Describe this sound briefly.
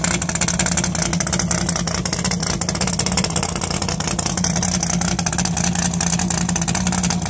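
Heavily modified Hummer H1 engine running with a steady, rough, rumbling note.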